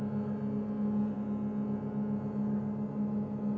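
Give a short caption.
Double bass bowed in one long sustained drone, layered with further bass tones into a dense, steady mass around a single low pitch. The sound wavers slightly in loudness as the close tones beat against each other.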